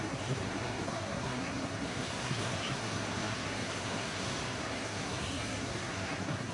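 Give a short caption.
Steady rushing ambience of a motorway service-station hall, like ventilation or air-handling noise.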